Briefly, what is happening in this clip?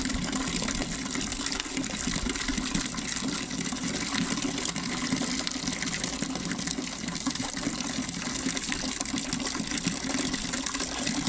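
Water running and splashing down an ice-encrusted garden fountain: a steady pouring and trickling sound.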